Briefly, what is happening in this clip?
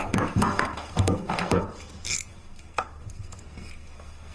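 Plastic cable ties being pulled tight around wiring on a motorcycle tail tidy bracket. Scattered clicks and knocks come from the hard plastic and metal parts being handled on a wooden bench.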